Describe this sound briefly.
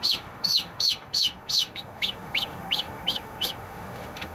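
Newly hatched domestic chicks peeping.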